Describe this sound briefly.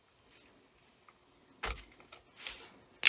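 Taping transfer paper onto a glass crystal block: a strip of tape pulled from a desktop dispenser and torn off, amid the taps and clicks of handling paper and block. A series of short clicks.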